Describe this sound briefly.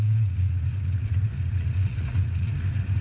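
Suzuki Samurai 4x4 driving at road speed: a steady low engine drone with tyre and wind noise, muffled through the camera's sealed case.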